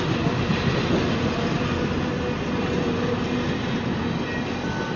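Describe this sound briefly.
Passenger cars of a train rolling past on the rails.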